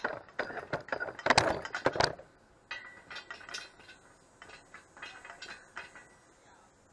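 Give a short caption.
Hydraulic pipe bender being worked to bend steel electrical conduit.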